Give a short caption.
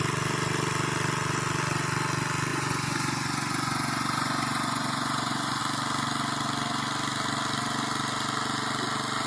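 A small engine running steadily at an even speed.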